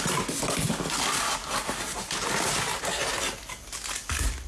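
Cardboard trading-card blaster box being torn open, with crinkling as the wrapped packs are pulled out. A thump comes about four seconds in.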